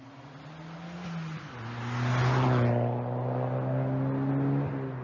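Car engine running loud and steady, its pitch stepping down about one and a half seconds in, with a rushing hiss that swells and falls away around two to three seconds in.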